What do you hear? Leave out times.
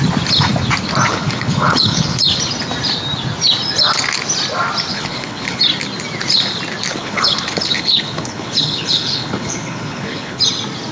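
Footsteps on pavement.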